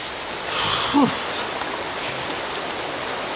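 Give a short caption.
Shower spray hissing steadily.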